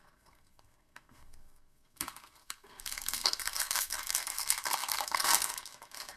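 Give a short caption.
Foil wrapper of a baseball trading-card pack being opened and crinkled by hand: a few light clicks.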